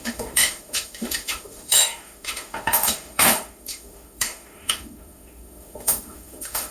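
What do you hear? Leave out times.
Metal chopsticks and spoons clicking, tapping and scraping against ceramic bowls and plates during a meal, in scattered irregular clinks.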